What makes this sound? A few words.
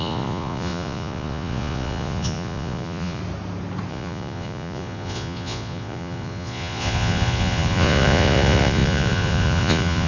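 scooter engine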